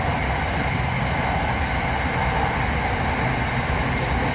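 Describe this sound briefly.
Steady rumble of an SRT Red Line electric commuter train running at speed on an elevated track, heard inside the passenger car.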